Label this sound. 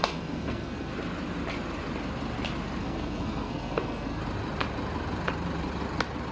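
footsteps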